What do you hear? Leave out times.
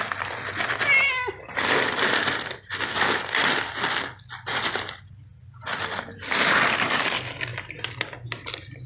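Domestic cat meowing repeatedly, in short calls and longer drawn-out ones that rise and fall in pitch.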